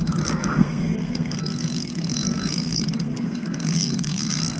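Spinning reel being cranked steadily, its gears whirring, as a hooked fish is reeled in.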